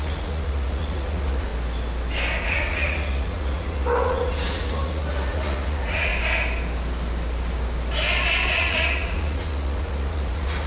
Woody House, 南投縣埔里鎮桃米里 - In the restaurant
Frogs sound, In the restaurant, at the Bed and Breakfast
Nantou County, Taiwan, 2 September, ~21:00